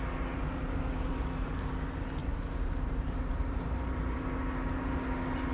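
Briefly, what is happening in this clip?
Steady mechanical hum over a low rumble, holding one constant pitch.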